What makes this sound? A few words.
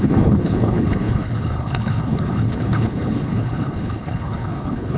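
wind noise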